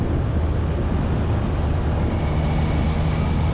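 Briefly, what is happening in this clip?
Kawasaki ZRX1100 inline-four engine running under way at a steady cruise.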